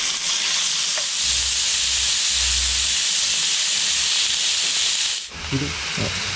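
Ground meat sizzling as it fries on a hot cast-iron Dutch oven lid, being stirred and broken up with a wooden spatula. The steady sizzle drops to a quieter level about five and a half seconds in.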